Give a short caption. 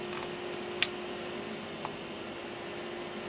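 Small cooling fan on a PWM controller's heatsink running with a steady hum. Over it come a few light clicks as a lead's spade terminal is fitted to the red binding post and tightened.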